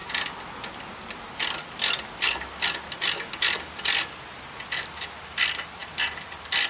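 Hand ratchet wrench clicking in short bursts, about two a second with a brief pause about halfway through, as it runs in the lower slide bolt of a rear disc brake caliper.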